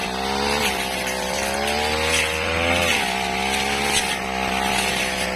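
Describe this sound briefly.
Backpack brush cutter's petrol engine running at working speed, its pitch repeatedly rising and dipping as the cutting head slashes through dry grass and weeds, with a rasping hiss from the cut stems.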